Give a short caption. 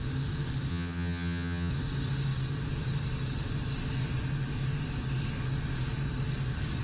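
Compressed-air paint spray gun hissing steadily as it sprays base-coat colour.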